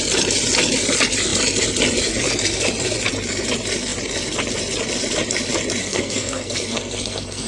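Cow being milked by hand: streams of milk squirting from both hands in turn into a part-filled enamel bucket, hissing and splashing into the froth.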